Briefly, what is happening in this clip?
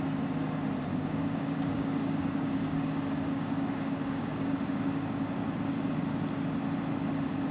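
JCB 3DX backhoe loader's diesel engine running steadily under hydraulic load while the backhoe arm digs and swings soil. Its pitch wavers slightly now and then.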